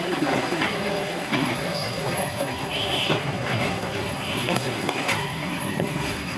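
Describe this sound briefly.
JCB 3DX backhoe loader's diesel engine running, its pitch rising and dipping repeatedly as the hydraulics load it, with occasional sharp knocks from the bucket working.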